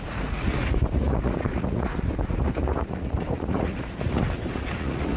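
Wind rushing over the camera microphone on a fast ski descent, a heavy gusting rumble, with irregular scrapes and chatter of skis on packed snow.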